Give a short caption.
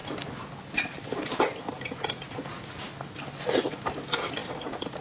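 Close-up chewing and wet lip-smacking of soft, fatty braised pork belly, heard as irregular clicks and squelches.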